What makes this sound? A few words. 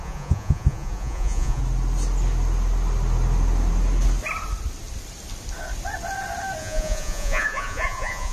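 rooster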